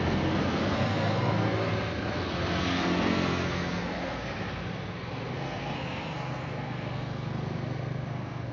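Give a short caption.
Road traffic passing on a busy street.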